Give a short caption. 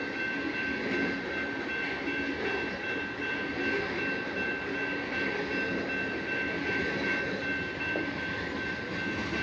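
BNSF freight train of open-top hopper cars rolling past.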